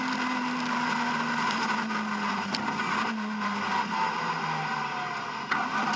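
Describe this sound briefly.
BMW E36 M3 rally car's straight-six engine, heard from inside the cabin, revving hard at full throttle with the note climbing and falling again and again through gear changes and braking, with scattered clicks and knocks from the car.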